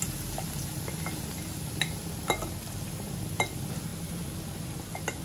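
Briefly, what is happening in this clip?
Shredded cabbage and carrot tipped from a bowl into a nonstick wok of onions frying in oil: a low, steady sizzle with scattered light clicks and taps of the bowl against the pan.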